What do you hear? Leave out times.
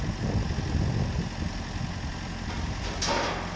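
An engine idling steadily.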